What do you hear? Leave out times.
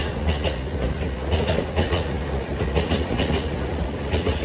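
JR E217 series electric commuter train pulling out of the station and passing close by, a continuous rumble from the cars with sharp wheel clicks, often in close pairs, as the bogies cross rail joints.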